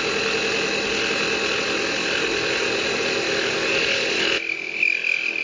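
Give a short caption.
Desktop CNC mill's spindle and end mill cutting a metal block: a loud, steady, noisy whine of the cut.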